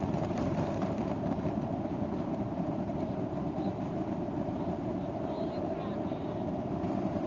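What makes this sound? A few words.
fireworks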